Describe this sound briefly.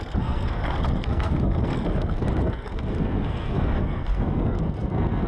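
Onboard sound of a downhill mountain bike (Bergamont BigAir 6.1) descending a dirt and gravel trail at speed: wind buffeting the microphone, with tyres crunching over the loose surface and the bike rattling over bumps and rocks.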